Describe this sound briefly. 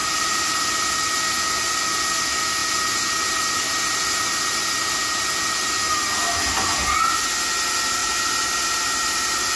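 Okuma LB35 II CNC lathe running a program with no cutting: a steady machine whine over a hiss as the turret traverses along the bed.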